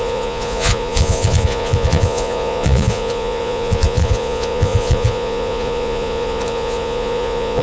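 Computer keyboard keystrokes in short clusters, a dozen or so light knocks over the first five seconds, over a steady electrical hum.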